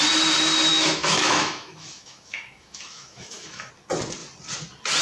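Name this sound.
cordless drill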